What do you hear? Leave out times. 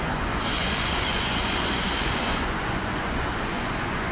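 ÖBB Cityjet electric commuter train running slowly through the station with a steady rumble.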